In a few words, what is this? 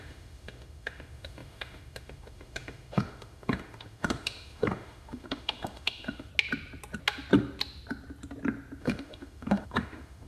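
oil jug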